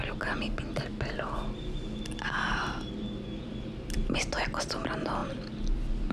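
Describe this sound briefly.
A woman whispering in Spanish close to the microphone.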